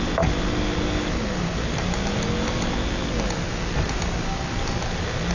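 Computer keyboard clicks: one louder knock about half a second in, then several quick pairs of light clicks spaced roughly half a second to a second apart, over a faint steady room hum.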